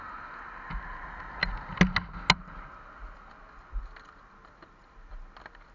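Motorcycle engine idling with a low, uneven pulse, heard from a camera on the bike. A quick cluster of sharp clicks comes about one and a half to two seconds in, then the bike moves off and the sound drops quieter.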